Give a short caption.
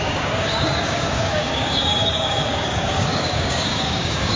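Busy volleyball gym din: players' voices and calls echoing in a large hall, balls bouncing and being struck, with short high squeaks typical of sneakers on the hardwood court.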